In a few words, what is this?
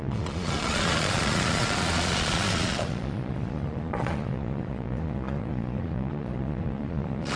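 power drill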